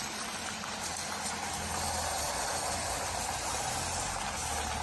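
Jeep Renegade SUV rolling slowly over gravel, with the tyres crunching steadily over the low hum of its engine.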